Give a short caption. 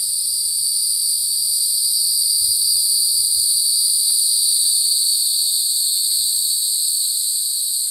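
A steady, high-pitched chorus of insects droning without a break.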